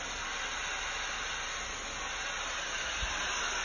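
A steady, even hiss like rushing air or a running machine, with one soft low bump about three seconds in.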